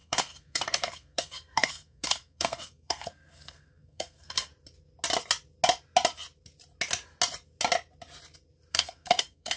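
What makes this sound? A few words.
glass bowl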